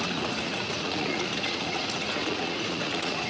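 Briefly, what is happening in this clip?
Row of hand-spun prayer wheels turning on their spindles, a steady rattle of small clicks with a high, even squeal.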